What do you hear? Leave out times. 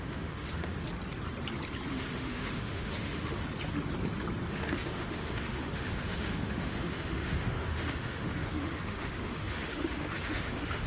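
Water splashing and trickling along the hull of a sailing dinghy under way, with small scattered splashes over a steady low rumble.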